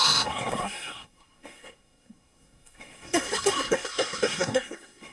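Sheep bleating: one loud bleat right at the start that fades within about a second, then a quieter, quavering bleat about three and a half seconds in, from a ewe and her newborn lamb.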